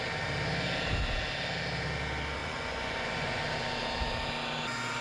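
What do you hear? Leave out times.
Electric rotary buffer with a foam pad polishing a car's clear-coated hood at low speed, around 900 RPM: a steady motor whine.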